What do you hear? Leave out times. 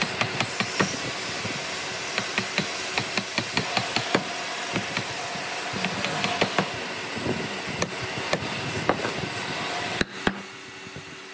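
Hammer knocking on wood: sharp strikes at an irregular pace over a steady hiss.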